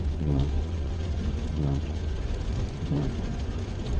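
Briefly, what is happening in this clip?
Car driving in the rain, heard from inside the cabin: a low engine and road rumble.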